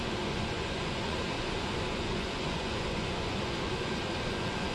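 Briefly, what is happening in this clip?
TBM 850's Pratt & Whitney PT6A turboprop engine idling after start, heard inside the cockpit as a steady drone with a thin, steady high whine.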